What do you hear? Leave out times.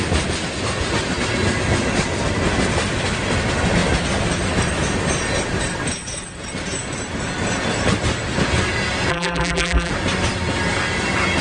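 Freight train cars rolling past at close range: a steady rumble of steel wheels on rail, with quick repeated clicks as the wheels cross rail joints.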